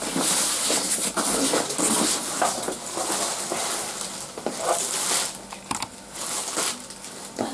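Nylon fabric of a Shimano insulated fishing bag rustling and knocking lightly as it is handled and turned around, then quieter with a few faint clicks.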